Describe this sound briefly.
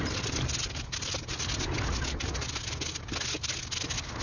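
Push broom sweeping sand across block paving, brushing it into the joints to re-sand them: repeated scratchy strokes of bristles and grit on the stone, with short pauses between strokes.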